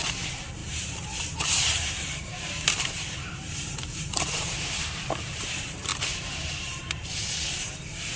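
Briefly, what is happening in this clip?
Hands squeezing, crumbling and raking damp gray sand in a plastic tub.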